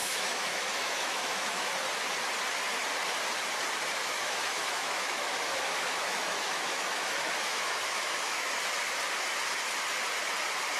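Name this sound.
rain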